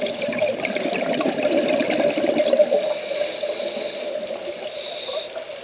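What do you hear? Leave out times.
Scuba breathing heard from inside an underwater camera housing.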